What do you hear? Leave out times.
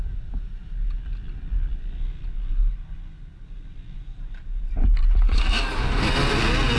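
Low wind rumble on the microphone with a few clicks.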